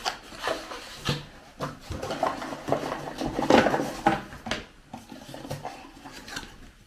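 Cardboard packaging and its contents being handled: the inner tray slid out of a small box, flaps opened, with irregular rustles, scrapes and light knocks against the table. It goes quieter for the last couple of seconds.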